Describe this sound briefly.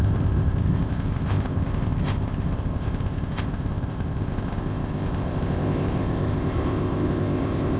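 ATV engine running steadily at an even pitch.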